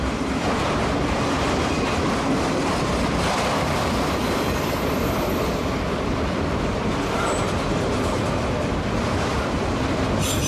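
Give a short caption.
A freight train of autorack cars rolls by close at hand, with steady wheel and rail noise. A few brief high-pitched wheel squeals cut in.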